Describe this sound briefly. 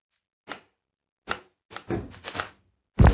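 A puff on a vape fitted with a rebuildable dripping atomizer and a 0.18-ohm coil: faint scattered clicks and crackles.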